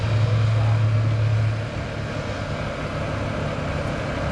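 A steady low engine hum over a broad rushing noise; the hum weakens about two seconds in.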